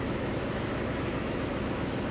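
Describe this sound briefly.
Steady, loud drone of running diesel machinery in a ship's engine room, with a thin high whine on top.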